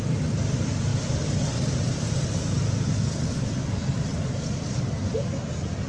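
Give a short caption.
Steady outdoor background noise: an even low rumble with a hiss above it, with no clear animal calls.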